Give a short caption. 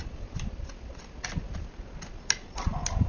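Garden hoe chopping and scraping into dry soil.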